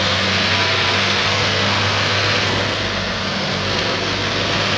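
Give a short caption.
Piston engine of a propeller biplane running steadily, a constant low drone under a loud hiss.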